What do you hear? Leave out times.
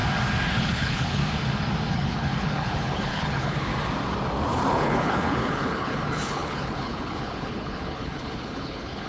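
Pratt & Whitney PW1500G geared turbofan engines of a Bombardier CS300 (Airbus A220-300) running as the airliner rolls along the runway.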